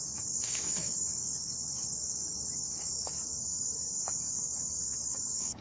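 Steady, high-pitched insect chorus that cuts off suddenly near the end, with a few faint taps.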